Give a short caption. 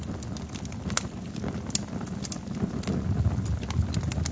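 Wood fire in a fireplace crackling: irregular sharp pops and snaps from the burning logs over a steady low rumble of the flames.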